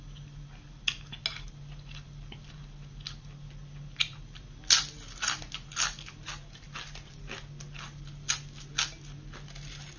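Close-up chewing and crunching of potato chips: sharp, crisp crunches, sparse at first, then coming thick and loudest from about four and a half seconds in, over a low steady hum.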